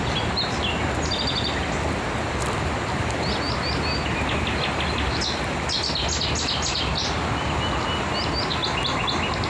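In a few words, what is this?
bird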